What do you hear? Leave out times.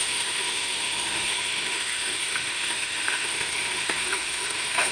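Chunks of beef frying in oil and clarified butter (smen) in a stainless steel pot: a steady sizzle, with a wooden spoon knocking and scraping against the pot now and then as the meat is turned.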